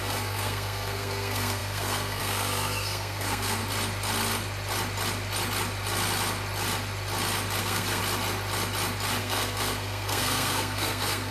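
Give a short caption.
Diesel injection-pump test bench running steadily, its motor driving an inline Bosch-type injection pump while the test nozzles spray fuel into the measuring glasses, as the pump's delivery is being calibrated.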